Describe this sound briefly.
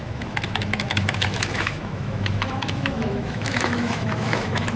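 Keys of a Circle C48 keyboard being pressed one after another, a run of irregular key clicks in quick bursts with short pauses between.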